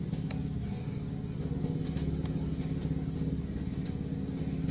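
An engine running steadily at an even pitch, a low unbroken hum, with a few faint light ticks above it.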